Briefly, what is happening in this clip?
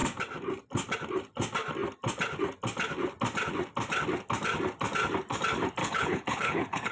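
Old black stationary engine starting up.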